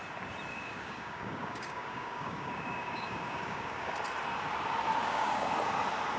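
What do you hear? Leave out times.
Amtrak passenger train led by a GE P40DC diesel locomotive approaching, its engine and wheel noise growing steadily louder, with a faint steady whine underneath.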